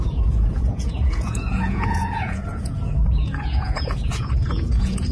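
A rooster crows once, a drawn-out call that rises and falls, starting about a second in. Scattered soft clicks and thumps and a low rumble run underneath.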